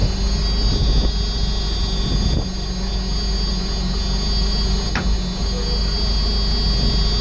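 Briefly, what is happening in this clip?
Telehandler engine running steadily, heard from inside its cab. After a short quiet gap, a pressure washer lance starts spraying water in a loud, even hiss against a tractor tyre.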